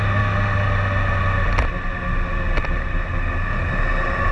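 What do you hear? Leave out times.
BMW K1300S inline-four engine heard on board while riding.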